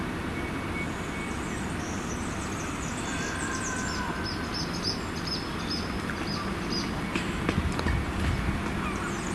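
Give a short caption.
Birds chirping over a steady low background at a closed level crossing.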